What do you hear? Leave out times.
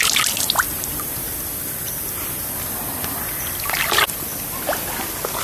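Shallow stream water splashing and sloshing in short bursts.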